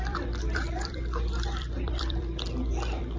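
A person chewing a bite of crispy hash brown close to the microphone: wet mouth clicks and crunching, with one sharp click right at the start, over a steady low hum.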